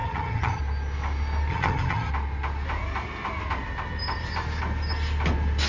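Peterbilt 320 front-loader garbage truck's diesel engine running as the truck creeps forward, with a whine that rises and falls about halfway through. Near the end comes a loud burst of air-brake hiss.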